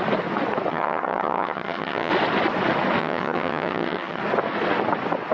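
Wind rushing over the microphone, a steady hiss broken by frequent crackling buffets.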